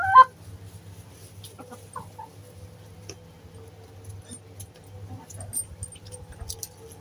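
Domestic hen giving one loud call with a wavering, bending pitch in the first half-second, then a few faint short calls.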